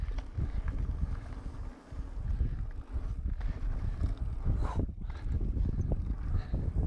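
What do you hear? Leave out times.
Mountain bike descending a dirt trail at speed: rushing wind on the camera's microphone and the rumble of tyres over dirt and gravel, with a few sharp knocks as the bike hits bumps.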